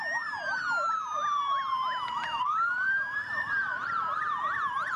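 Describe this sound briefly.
Sirens of a police motorcycle escort, several at once.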